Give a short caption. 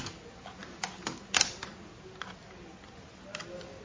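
Flat-blade screwdriver tip clicking against the plastic edge of a Lenovo ThinkPad T470 keyboard as the keyboard is pushed and slid out of its locking tabs: a series of sharp, irregular clicks.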